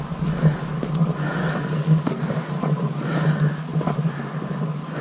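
A man breathing hard, in and out about once a second, from the effort of climbing steep stone steps, with faint footsteps on the stone.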